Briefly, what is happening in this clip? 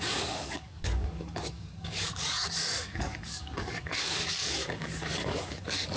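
Irregular rubbing and scraping of hands and tools working on a car seat's upholstery, with occasional louder knocks and rustles.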